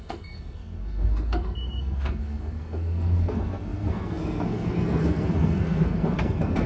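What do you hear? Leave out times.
Randen tram at a station stop.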